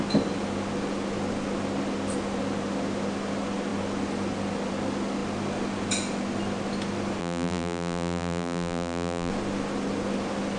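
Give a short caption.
Steady machine hum with a low tone, with a few light knocks and clicks.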